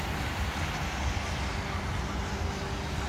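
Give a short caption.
Low, steady outdoor rumble of wind and distant engine noise.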